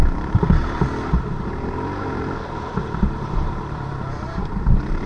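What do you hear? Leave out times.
Small off-road vehicle's engine running at a fairly steady pitch, with frequent knocks and rattles as it rolls over rough, churned dirt.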